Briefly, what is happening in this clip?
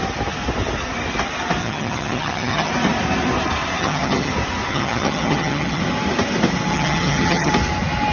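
DART light rail train pulling away and speeding past: a rising electric motor whine as it picks up speed, with a steady rumble and wheels clicking over the rail joints. It grows louder as the cars go by.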